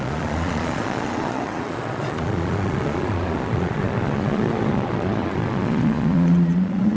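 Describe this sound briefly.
Street traffic.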